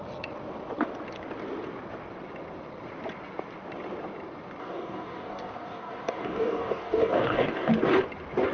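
Low steady background hiss with a few faint clicks, then a couple of seconds of irregular rustling and knocks near the end, typical of a handheld camera being moved about.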